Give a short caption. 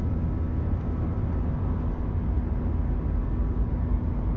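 Airbus A320-232's IAE V2500 turbofan engines running at high power during takeoff, heard inside the cabin as loud, steady engine noise with a constant low hum and a few faint clicks.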